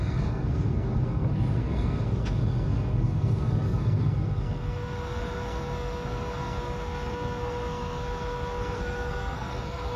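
Recorded aircraft auxiliary power unit (APU) noise played over speakers: a steady turbine whine with several held tones, coming in about four and a half seconds in after a low rumble.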